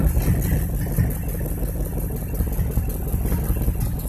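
1958 Chevrolet Delray's engine idling, heard from inside the cabin: a steady low rumble.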